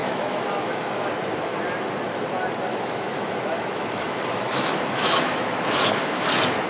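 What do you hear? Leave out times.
Old Studebaker pickup truck driving slowly, its engine running with a steady sound.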